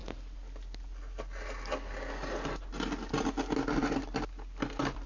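Packing tape on a cardboard shipping box being slit with a craft knife, with scratchy cutting and tearing strokes and small knocks of hands on the cardboard. It is faint at first and gets busier about three seconds in.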